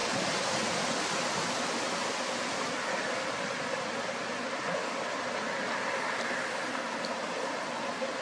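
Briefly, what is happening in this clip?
Strong wind rushing over the microphone as a steady, even roar of noise.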